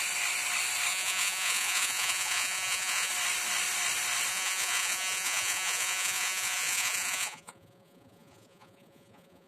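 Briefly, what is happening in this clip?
LEGO EV3 motor driving a two-stage Lego Technic gear train of 8-tooth and 40-tooth gears (25:1 reduction), running with a steady high whir and gear chatter.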